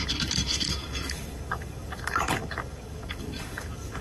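Cat crunching dry kibble, with faint crunches about half a second in and a louder run of crunches near three seconds.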